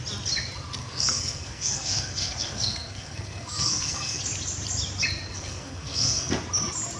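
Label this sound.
bird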